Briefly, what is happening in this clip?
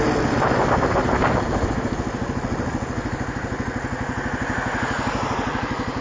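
Motorcycle engine running under way with wind noise, its pitch rising and falling as the rider changes speed.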